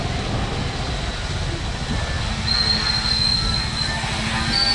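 Steady rumbling road noise of a moving vehicle.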